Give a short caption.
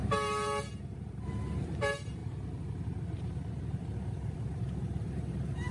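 Tractor engine running steadily.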